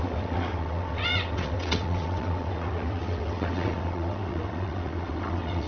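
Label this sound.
dog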